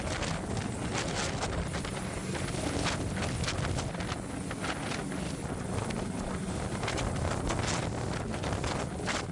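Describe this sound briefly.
Coastguard search-and-rescue helicopter hovering low overhead: loud, steady rotor and engine noise, with the rotor downwash buffeting the microphone in irregular gusts.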